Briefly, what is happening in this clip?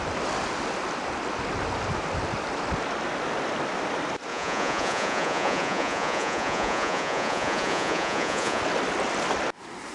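Steady rush and splash of river water as a man throws water over an elephant.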